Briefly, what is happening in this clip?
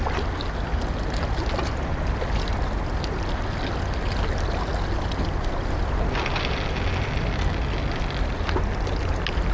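Steady low rumble and hiss of waterside background noise, broken by three short sharp clicks.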